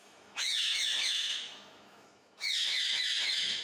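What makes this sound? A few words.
parrot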